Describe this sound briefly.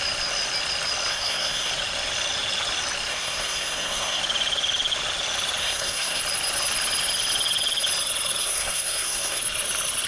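Night-time chorus of animal calls.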